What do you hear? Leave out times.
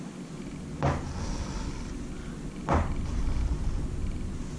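Needle and cotton embroidery thread working through fabric stretched taut in a wooden embroidery hoop.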